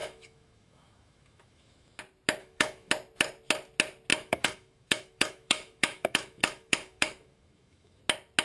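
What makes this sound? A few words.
hammer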